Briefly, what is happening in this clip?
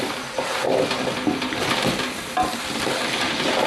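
Potato chunks in tomato sauce sizzling in a pot while a wooden spoon stirs them.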